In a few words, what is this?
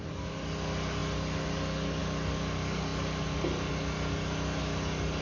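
machine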